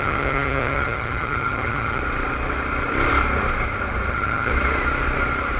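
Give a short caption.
Suzuki ATV engine heard from on board while riding.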